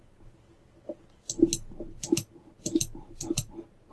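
Computer mouse clicking: about four quick double clicks in a row, each a pair of short, light clicks, with a single faint click before and after them.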